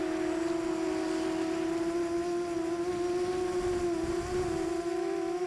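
FPV drone's electric motors and propellers whining, picked up by the onboard camera: a loud, steady tone that shifts slightly in pitch with the throttle, with a brief low rumble about three and a half seconds in.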